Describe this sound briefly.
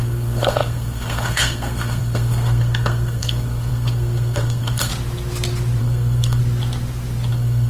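Scattered clicks and knocks of one-handed bar clamps being handled and squeezed tight on a bunk cover, with three sharper clicks.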